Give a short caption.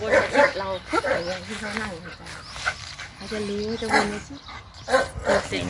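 A German Shepherd barking during a leash training session, mixed with a man's voice.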